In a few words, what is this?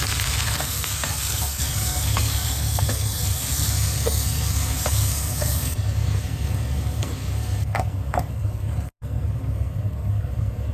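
chopping and frying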